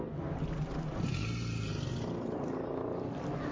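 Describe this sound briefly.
American alligators bellowing: a loud, continuous, deep rumbling roar, set off by a tuba playing B-flat.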